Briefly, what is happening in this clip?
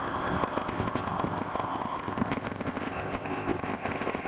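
Large aerial fireworks display going off in a dense, continuous barrage of overlapping bangs and crackling.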